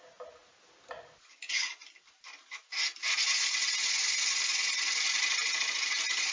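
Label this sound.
hand file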